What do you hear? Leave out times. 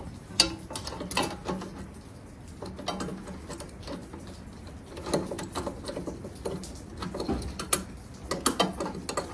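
Irregular metallic clicks and clinks of hand tools and parts on an Ariens Classic 24 snowblower's auger shaft while its shear pin and bolt are taken out and fitted, a few clicks sharper than the rest.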